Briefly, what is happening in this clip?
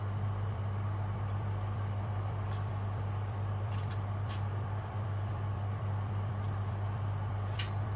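Steady hum of a fan oven running, with sharp clicks of metal tongs against a foil tray and the oven rack.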